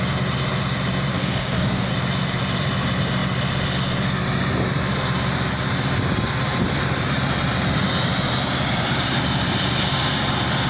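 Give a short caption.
An old Fendt tractor's diesel engine runs steadily under load, pulling a John Deere pull-type combine harvester, with the combine's threshing machinery running alongside in a continuous mechanical din.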